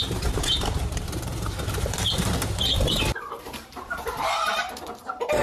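Green parakeets flapping their wings in a fluttering rustle, with several short high calls. The sound stops suddenly about three seconds in, leaving a much quieter stretch.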